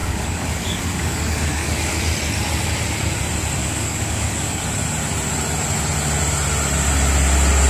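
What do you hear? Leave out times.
Road traffic passing on a hill road: trucks, a van and motorcycles, with engine and tyre noise swelling as each vehicle nears.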